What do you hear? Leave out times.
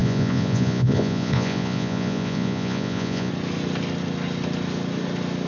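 A steady low hum through a PA system.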